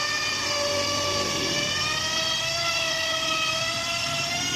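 Handheld electric router running under load, its bit cutting a decorative groove into a wooden door panel. It gives a steady, loud whine whose pitch dips slightly and then creeps upward.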